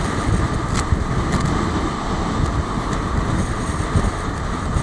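Wind buffeting the microphone over the steady rush of water and spray from a banana boat being towed at speed across the sea.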